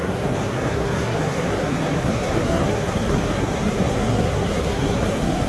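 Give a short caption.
Ocean surf breaking on a sandy beach, a steady rush with no pauses, with wind on the microphone.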